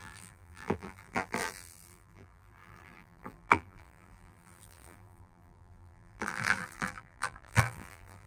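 A long-handled shovel scooping worm compost out of a bathtub worm bin and tipping it into a plastic bucket: a series of sharp knocks and short scrapes, in two clusters about two seconds apart and again near the end.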